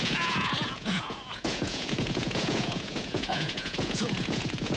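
Dense, rapid gunfire: a volley of rifle and automatic-weapon shots, many a second and almost without a break, in a night firefight.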